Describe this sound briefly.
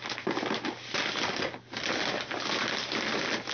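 Plastic bag and packaging crinkling irregularly as items are rummaged through and handled.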